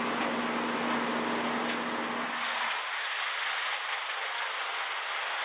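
Bandit 1850 whole-tree chipper running: a steady machine hum under a broad rushing hiss. About two seconds in, the low hum drops out abruptly, leaving only the hiss.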